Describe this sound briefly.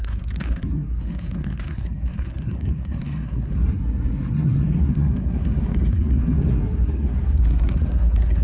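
Sella basmati rice grains trickling and sliding off a hand, heard as clusters of dry crackly ticks. Under them runs a steady low rumble that grows louder.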